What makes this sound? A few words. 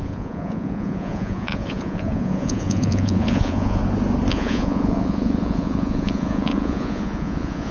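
engine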